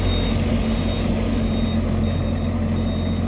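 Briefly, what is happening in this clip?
Kubota 2-ton mini excavator's diesel engine running steadily while the machine travels, with a repeating high beep from a travel alarm throughout.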